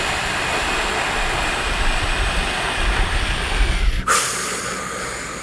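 A man blowing out a long, steady stream of air through his lips as a controlled breath-control exercise for wind playing, exhaling over a count of six. The blowing stops suddenly about four seconds in, leaving a fainter breath.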